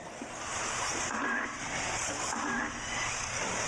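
Eighth-scale radio-controlled off-road buggies running around the track: a steady, high-pitched buzz over a haze of noise.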